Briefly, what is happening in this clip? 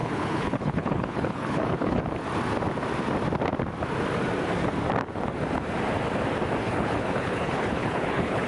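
Cabin noise inside a Piper PA-18 Super Cub on final approach.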